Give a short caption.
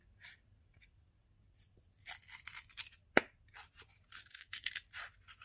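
Long fingernails scratching and picking at the printed safety seal on a small glitter jar, peeling it back with crinkly scratching and tearing noises in bursts.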